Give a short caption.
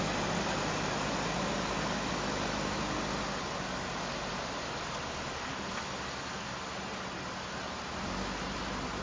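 JCB backhoe loader's diesel engine running steadily while the front bucket pushes soil.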